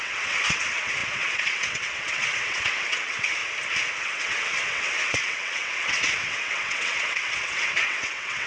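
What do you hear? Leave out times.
Rain laden with volcanic sand falling and pattering on surfaces: a steady, dense hiss with many small ticks.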